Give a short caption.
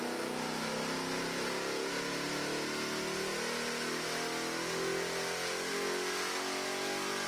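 Ford 7.3L Godzilla gasoline V8 crate engine, running naturally aspirated on an engine dyno.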